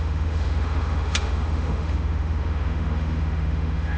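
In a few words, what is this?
engine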